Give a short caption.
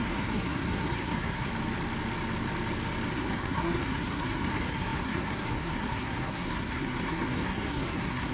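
Unimog 416's diesel engine idling steadily, driving its onboard air compressor while a tire is slowly filled.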